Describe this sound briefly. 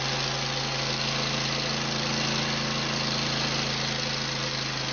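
Engine of a Hud-Son Oscar 36 portable bandsaw mill running at a steady speed as the saw head works along a soft maple log.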